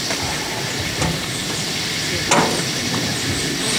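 Steady hissing outdoor background noise, with one sharp knock about two and a half seconds in.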